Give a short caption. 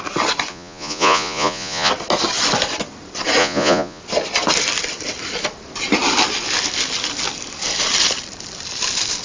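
Cardboard box and bubble-wrap packaging being handled and unpacked by hand.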